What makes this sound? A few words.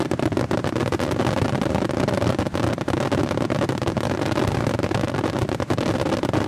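fireworks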